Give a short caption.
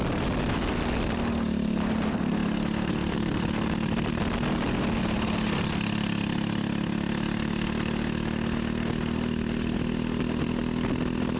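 Briggs & Stratton LO206 kart's single-cylinder four-stroke engine running under load on track, its revs climbing slowly along the straights.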